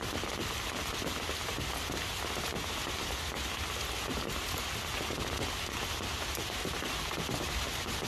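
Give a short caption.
Steady rain falling under trees onto leaves and a wet paved path, with many separate drop hits standing out from the even hiss.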